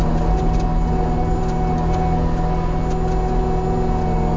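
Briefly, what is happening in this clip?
Cat skid steer's diesel engine running steadily under load, heard from inside the cab, with a hydraulic whine that rises and falls in pitch as the grader blade is worked.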